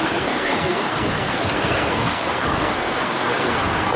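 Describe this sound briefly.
A steady, high-pitched chorus of night insects chirping.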